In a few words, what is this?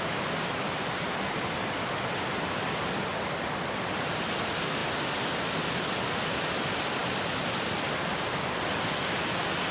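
weir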